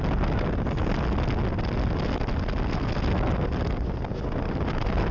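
Wind buffeting the microphone over the steady running rumble of a moving express passenger train, heard from the train itself.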